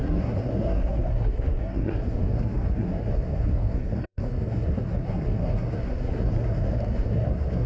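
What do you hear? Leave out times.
Wind rushing over an action camera's microphone on a Honda CB500X motorcycle at freeway speed, with the bike's parallel-twin engine running steadily underneath.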